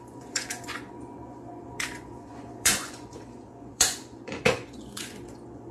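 Eggs being cracked against the rim of a stainless steel bowl: several sharp taps and shell cracks, with the contents dropping into the bowl.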